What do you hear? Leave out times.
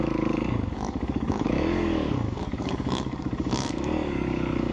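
Motorcycle engine running steadily under load, revving up and down in pitch several times, with a few sharp knocks and some clatter.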